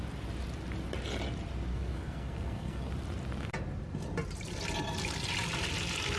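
Sugar syrup bubbling as it cooks to caramel colouring in a wok, with one sharp tick about a second in. After a break about three and a half seconds in, the finished thick caramel syrup is poured from the wok into a stainless steel pot, a liquid gush that grows louder toward the end.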